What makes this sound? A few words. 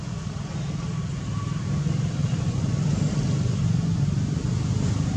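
rumble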